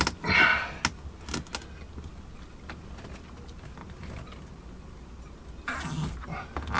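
Electrical cables being handled and pushed into place along a cable run: scattered rustles and light clicks, with a sharp click about six and a half seconds in.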